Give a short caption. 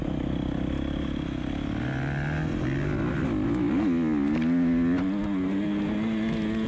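Motocross motorcycle engine under hard riding, revving up through the gears in repeated climbing pulls, each rise dropping back as it shifts or the throttle is closed.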